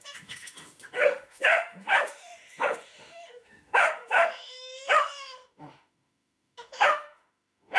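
Dog barking repeatedly in short, separate barks, with a pause of about a second shortly before the end.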